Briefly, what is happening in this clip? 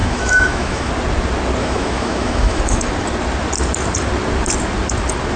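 Eating chicken curry and rice by hand from a plate: scattered small wet clicks and smacks of fingers and mouth, over a steady low hum.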